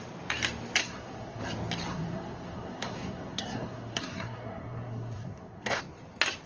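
Metal spatula clinking and scraping against an aluminium wok while vegetables are stirred, with about nine sharp clinks at uneven intervals, over a steady low rush.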